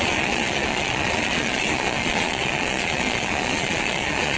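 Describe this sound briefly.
An Indian Railways electric locomotive sounds two short horn blasts.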